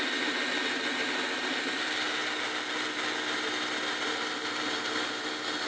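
Old 7.2-volt cordless drill on worn NiCad batteries running steadily under load, spinning a plastic trolling-motor propeller in the water on a length of all-thread: a steady motor whine.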